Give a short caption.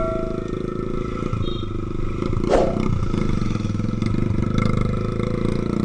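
Motorcycle engine running while riding.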